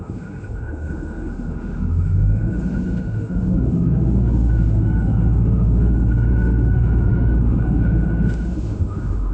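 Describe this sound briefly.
Road and engine noise inside a moving car.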